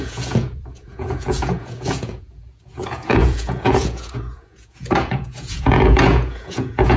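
Green floral tape being stretched and wound around the bundled wire bars of a wreath frame, with hands and wire rubbing against a wooden tabletop: rubbing and handling noise in about four bursts with short pauses between them.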